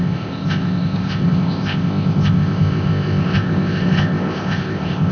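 Electric hair clipper running with a steady buzz as it cuts hair over a comb.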